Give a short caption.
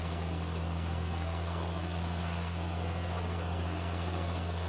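De Havilland Devon's six-cylinder Gipsy Queen piston engine running steadily at low power with a deep, even drone. Only one of the twin engines is turning; the other is still stopped.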